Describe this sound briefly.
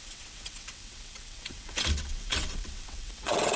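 Keys clinking, two clunks.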